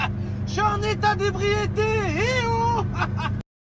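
A man's voice making long, wavering wordless wails over the steady low drone of a car engine in the cabin. The sound cuts off abruptly near the end.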